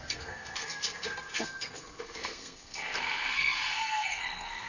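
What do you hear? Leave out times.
Chickens clucking.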